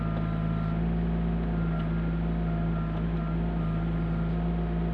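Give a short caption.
Compact tractor's diesel engine running steadily while it powers a rear backhoe digging a trench. A higher whine from the hydraulics comes and goes several times as the boom and bucket are worked.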